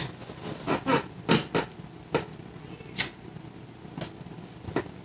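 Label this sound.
lock parts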